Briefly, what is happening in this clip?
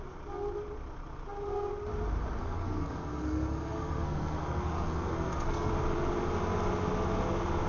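Diesel engine of a Dennis Trident double-decker bus, heard from inside the saloon.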